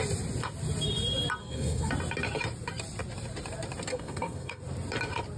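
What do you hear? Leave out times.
Slotted metal spatula scraping and knocking against a black iron pan in quick, irregular strikes as an egg mixture is stirred and broken up, with the food sizzling over a steady low rush.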